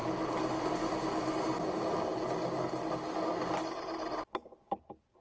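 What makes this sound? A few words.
lathe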